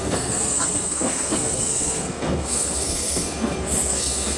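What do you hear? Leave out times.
Passenger train rolling along the track, with a steady rumble and clicking from the wheels on the rails.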